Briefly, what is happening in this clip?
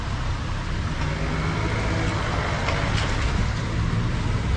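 Road traffic on a city street: motor vehicles running by.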